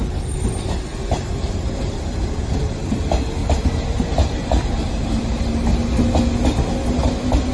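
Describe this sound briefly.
Electric train moving along the track, its wheels clicking over rail joints over a steady rumble, with a motor whine that rises slowly in pitch as it gathers speed.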